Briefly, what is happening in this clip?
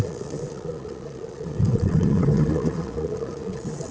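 A scuba diver breathing through a regulator underwater.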